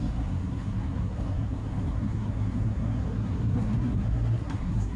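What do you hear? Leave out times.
Engine hum and road noise of a moving car heard from inside its cabin: a steady low rumble with a faint engine tone that drifts up and down a little.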